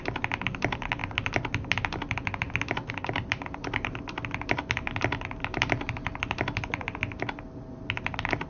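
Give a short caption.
Fast, continuous typing on a Tofu65 2.0 mechanical keyboard: lubed Gateron Oil King linear switches on an aluminium plate, tape-modded, with Cement Grey PBT keycaps.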